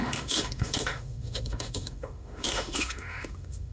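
Light clicks and clatter of a plastic nail-polish swatch wheel being picked up off a tray and handled, with sharp taps about half a second in, around one second, and again near three seconds.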